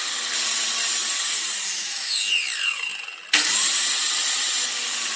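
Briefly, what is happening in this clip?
Ryobi sliding miter saw running and cutting a series of shallow kerfs across a wooden board.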